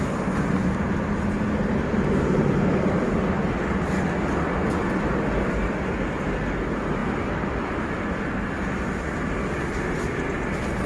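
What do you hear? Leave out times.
Steady low hum and rumble of background noise, even throughout, with no distinct events.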